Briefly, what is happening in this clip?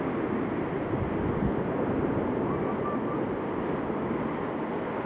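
Sea surf breaking on a sandy beach: a steady wash of waves rolling in, with wind buffeting the microphone.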